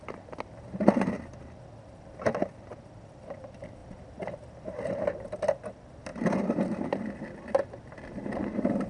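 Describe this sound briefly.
Irregular rustles, scrapes and knocks of handling gear.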